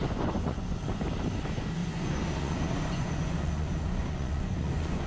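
Off-road ranch buggy running, a steady loud low rumble.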